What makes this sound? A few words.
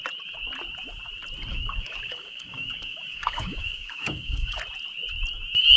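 frogs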